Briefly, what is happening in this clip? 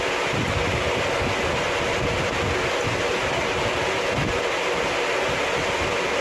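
Steady whir of a room fan with a faint hum, and faint scattered rustles of hair being combed out.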